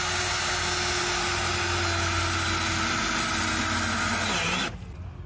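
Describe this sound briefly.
Cordless drill driving a nut along a threaded rod on a fence-post brace, tightening it to pull a leaning fence upright.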